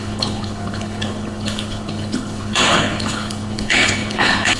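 Tableware clinking during a meal: bowls and utensils knock together in three sharp clinks in the second half, over a low steady hum.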